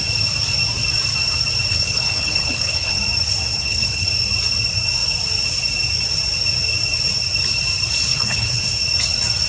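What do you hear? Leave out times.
A steady, high-pitched insect drone, one unbroken shrill tone, over a low rumble.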